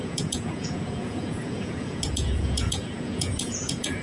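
Computer mouse button clicked repeatedly: a few separate clicks, then a run of quick clicks that speeds up to about five a second near the end, stepping the time forward.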